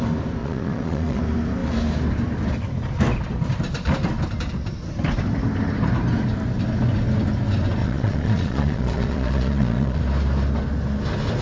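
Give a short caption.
Double-deck electric tram running on street rails as it approaches and passes: a steady low rumble that grows louder as it comes near.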